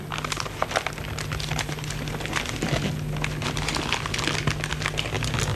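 A sheet of paper crinkling and rustling in dense, irregular small crackles as it is folded over twice and creased by hand.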